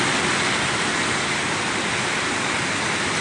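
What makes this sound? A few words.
rushing water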